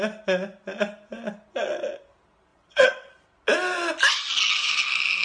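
A man's voice crying out in a quick run of short, hiccup-like sobbing cries, then after a brief pause a long, loud wail from about three and a half seconds in.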